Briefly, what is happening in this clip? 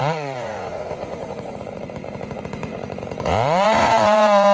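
A large chainsaw running at full throttle, bucking a shagbark hickory trunk into rounds. Between cuts the engine eases off and blips.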